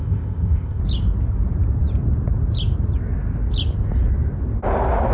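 A small bird gives four short chirps over a low background rumble. About four and a half seconds in, the noise of a passing train comes in suddenly: a steady rushing with high whining tones.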